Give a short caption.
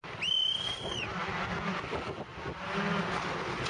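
Rally car engines screaming past at speed, one car after another, revving up and down through the gears with the pitch sweeping as each goes by. The sound breaks off abruptly a few times between passes.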